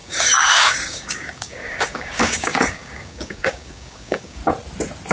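Light clicks and taps of small steel drill bits, screwdriver bits and sockets being handled and pressed back into the plastic slots of a bit-set case, after a short scraping handling noise about half a second in.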